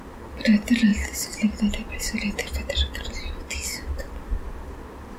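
Soft whispered speech between about a half and four seconds in, otherwise near silence.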